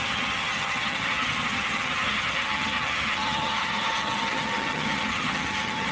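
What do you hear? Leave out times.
Angle grinder running with an abrasive disc, grinding rust off a steel scissor blade: a steady motor whine over a grinding hiss.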